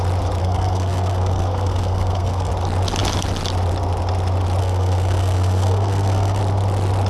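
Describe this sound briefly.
Car engine and tyre noise heard inside the cabin while driving at a steady speed: a steady low drone.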